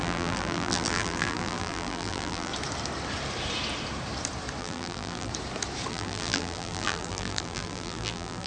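Outdoor background noise: a steady low rumble with scattered faint clicks and ticks.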